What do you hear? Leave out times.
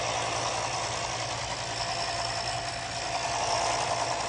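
Smoke machine running steadily, its pump pushing smoke into the engine's intake to reveal a vacuum leak.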